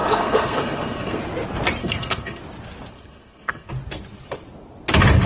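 Studio audience laughter dying away, then a few light clicks and one loud thud with a brief rattle near the end.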